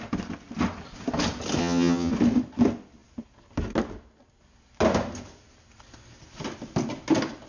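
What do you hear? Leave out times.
Aluminium beer cans clattering and knocking as they are tipped from a cardboard case into a plastic cooler and packed in by hand.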